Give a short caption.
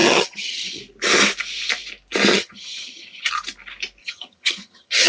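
A man slurping instant ramen noodles from a paper cup with chopsticks: a run of loud slurps.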